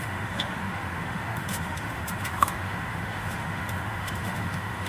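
Steady low hum inside a car cabin, with faint clicks and mouth sounds of someone chewing a mouthful of gummy edibles, and one sharp click about two seconds in.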